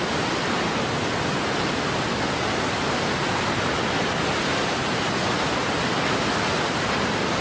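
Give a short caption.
Waterfall rushing steadily: an even wash of falling-water noise with no breaks or changes.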